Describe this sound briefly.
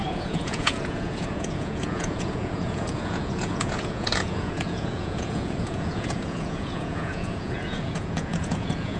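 House crows feeding together at a plastic bowl: scattered short caws and calls, and sharp clicks of beaks pecking against the bowl.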